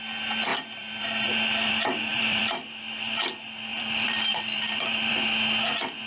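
A metal spatula scrapes across an aluminium 3D-printer bed and taps under wood-filament prints to pop them loose. Several sharp ticks come between stretches of scraping, over a steady low hum.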